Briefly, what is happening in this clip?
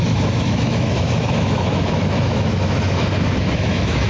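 CN freight train rolling past, its autorack and tank cars making a loud, steady rumble on the rails.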